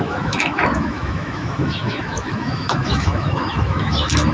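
Low, steady outdoor background rumble with several sharp clicks and knocks, the loudest right at the start, another about two and a half seconds in and one more near the end.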